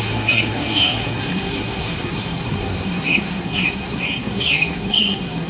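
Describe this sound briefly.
A bird chirping outdoors: a series of short, high chirps, about nine in two loose groups. Under them runs a steady low hum.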